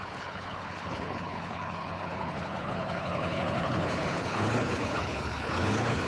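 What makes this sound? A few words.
truck engine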